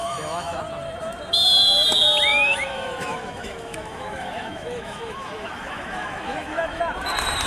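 Referee's whistle: one loud, steady shrill blast lasting just over a second, signalling the end of a raid after a tackle, and a second, fainter blast near the end. Players and spectators shout underneath.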